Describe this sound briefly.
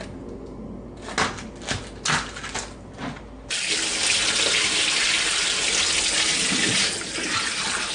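A few clinks of dishes and utensils.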